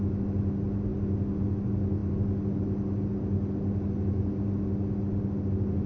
Prešernova ulica, Maribor, Slovenia - corners for one minute
one minute for this corner: Prešernova ulica 19